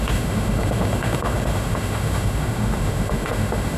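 Cotton bud rubbing sticker residue off a thin clear plastic container, giving irregular light clicks and taps.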